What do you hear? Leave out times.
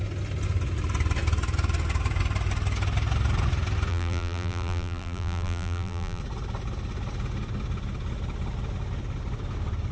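Tractor diesel engines running as a tractor drives across loose dirt.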